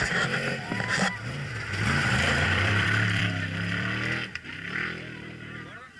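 Off-road race vehicle's engine running loudly as it passes close by at speed, its note wavering. The sound is at its loudest a couple of seconds in, then fades away over the last two seconds.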